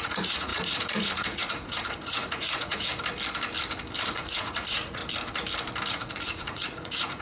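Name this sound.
ratchet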